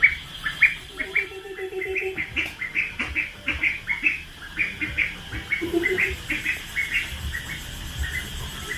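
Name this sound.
duckling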